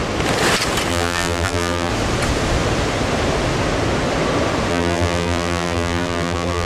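A gloved hand spreading and patting wet sand-and-cement mortar: a short scraping, rustling patch about half a second in, followed by a few light clicks, over a steady outdoor hiss.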